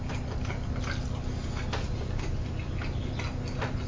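Eating at the table: chewing and sipping, with chopsticks lightly clicking against ceramic bowls several times, over a steady low hum.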